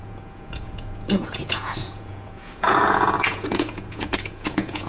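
Spice jar and metal spoon clicking and clinking against the plate and countertop, with a louder clatter about three seconds in as the jar is handled and set down.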